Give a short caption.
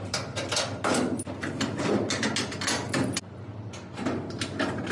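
Glass sliding doors of a metal file cabinet being fitted and slid in their tracks.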